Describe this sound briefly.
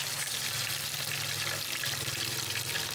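Pork slices with garlic sizzling and crackling as they shallow-fry in hot oil in a frying pan.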